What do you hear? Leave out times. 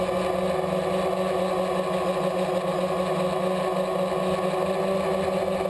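DJI Phantom quadcopter's electric motors and propellers running at a steady speed, a continuous even buzz with a fixed pitch, as heard through the onboard GoPro Hero 2.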